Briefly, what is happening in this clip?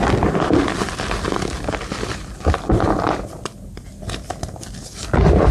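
Reformed gym chalk crunching and crumbling as hands crush lumps in the palms and drop the crumbs onto a heap of chalk powder.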